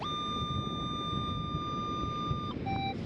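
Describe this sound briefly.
Metal detector sounding over a target as the coil sweeps: a few wavering tones that swoop up and down.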